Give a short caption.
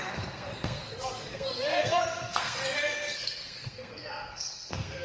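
A basketball bouncing on a hardwood gym floor during live play, with indistinct voices echoing in a large hall.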